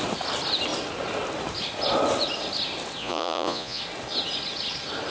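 A horse blows out hard through its nostrils once, a short breathy snort about three seconds in. Small birds chirp faintly throughout.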